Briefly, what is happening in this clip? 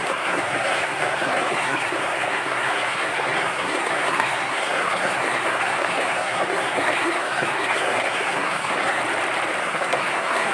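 Shallow stream running over rock slabs and small cascades: a steady rush of water at an even level.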